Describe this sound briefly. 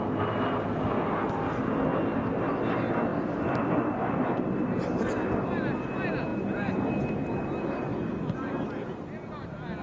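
An aircraft passing over, a steady engine drone whose pitch slowly falls throughout, louder than the surrounding field noise.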